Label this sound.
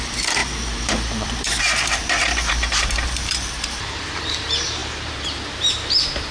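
ice cubes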